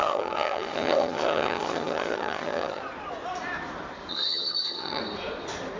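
Spectators and players chattering and calling out at a small football ground. Near the end a referee's whistle sounds once, a steady shrill tone held for about a second and a half, signalling the free kick to be taken.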